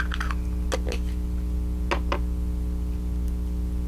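Light clicks and taps of a small plastic Shopkins figure being handled and set down on a hard surface: a quick cluster at the start, then two pairs of taps about a second apart, over a steady low electrical hum.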